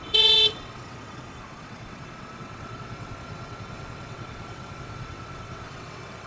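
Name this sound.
vehicle horn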